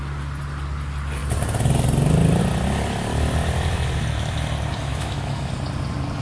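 Motorcycle being push-started on a flat battery: its engine catches about one and a half seconds in, revs up and keeps running as the bike pulls away.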